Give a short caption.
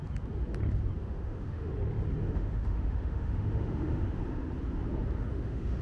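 Downtown street ambience: a steady low rumble of vehicle traffic.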